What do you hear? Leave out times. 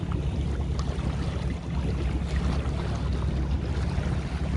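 A boat's engine running steadily under way, a low even drone, over a hiss of water and wind.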